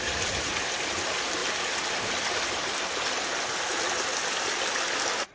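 Small creek running over rocks, a steady rushing splash of water that stops suddenly near the end.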